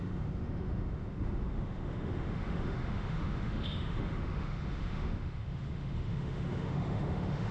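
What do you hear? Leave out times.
Riding pillion on a motorcycle taxi through city traffic: steady engine and road noise with a low rumble.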